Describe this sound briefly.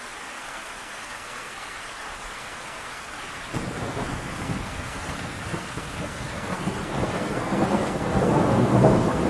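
Steady heavy rain with rolling thunder.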